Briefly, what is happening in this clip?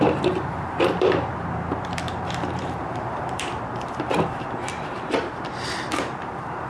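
Scattered clicks and light knocks of small parts and tools being handled on a workbench.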